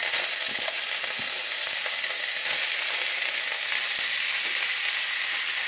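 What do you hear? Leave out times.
Browned ground beef sizzling in a hot stainless steel skillet as it is spooned back into the pan, with a few short knocks of a silicone spatula against a glass measuring cup.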